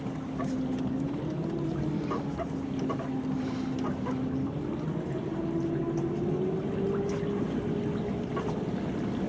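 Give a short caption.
Electric drive of a DC-converted Glastron speedboat whining under way.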